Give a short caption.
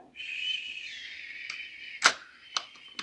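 Small sharp clicks and light rattling from a precision screwdriver bit set as a bit is picked out and fitted to the driver.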